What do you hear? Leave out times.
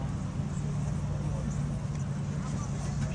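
Horse cantering in a sand arena, its hoofbeats soft under a steady low hum that runs throughout, with faint voices in the background.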